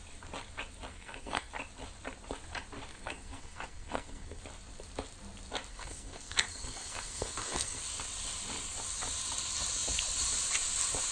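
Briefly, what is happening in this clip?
Close-up crunchy chewing of raw onion, many small crackling clicks.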